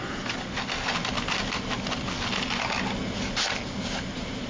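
Small clicks and rustles of a matchbox being handled and a match taken out, with one short scrape about three and a half seconds in.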